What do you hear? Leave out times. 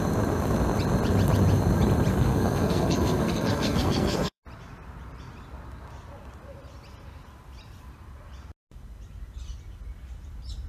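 Steady rushing of a gas torch flame playing over a pine board to char it, with birds chirping.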